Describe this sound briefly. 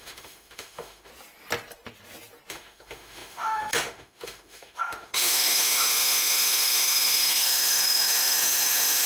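Tools and drain cable clattering as they are handled.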